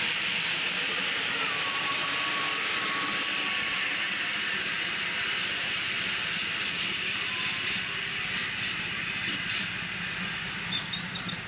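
Miniature railway train, a small locomotive hauling ridable passenger cars, running steadily along the track with a continuous rolling rumble.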